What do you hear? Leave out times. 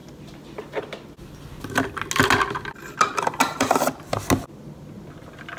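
Kitchen-counter handling noises: a run of clicks and knocks as a plastic screw lid is fitted onto a plastic mason-jar tumbler.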